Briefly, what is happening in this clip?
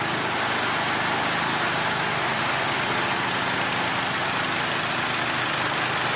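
Small engine driving a portable grain auger, running steadily under load while unloading grain, with a steady hiss over it.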